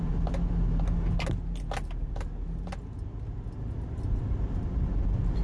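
Inside a Subaru driving slowly on a rough sandy dirt road: low steady rumble of the engine and tyres, with irregular clinks and rattles in the cabin as the car bounces, the sharpest about one and a half seconds in.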